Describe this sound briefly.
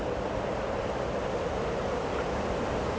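A steady rushing, rumbling noise with no clear pitch, even in level throughout.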